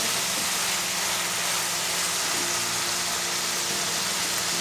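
Ground beef frying in oil in a pan: a steady, loud sizzle.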